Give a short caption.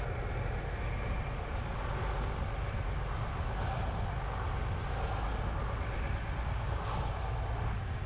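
Diesel engine of a MAN Lion's City GL NG 323 articulated bus running, heard from outside the bus.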